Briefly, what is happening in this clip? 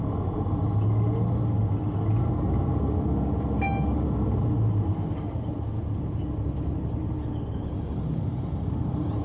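Caterpillar C-9 ACERT diesel engine of a 2004 Neoplan AN459 articulated bus running, heard inside the cabin.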